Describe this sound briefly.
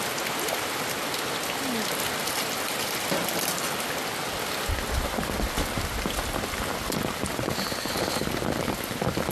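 Steady rain falling on a camping tarp.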